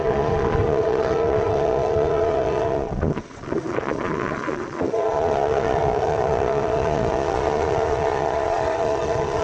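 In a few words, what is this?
train horn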